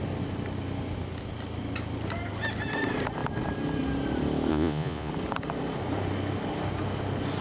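Motorcycle engine running steadily, with a drawn-out animal call from about two to four seconds in and a few sharp clicks.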